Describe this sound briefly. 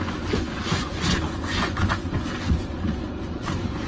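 Bedding rustling and swishing in irregular bursts as sheets and a mattress protector are pulled off a futon mattress and gathered up, over a steady low rumble.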